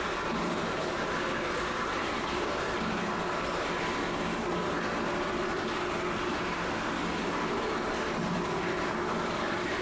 Abbaye de Clairefontaine, Arlon, België - Clairefontaine Crypt
Sound of the source Saint Bernard as heard from the crypt of the abbaye de Clairefontaine.
Arlon, Belgium